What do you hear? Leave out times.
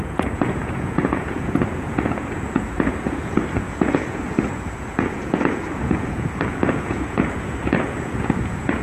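Fireworks display.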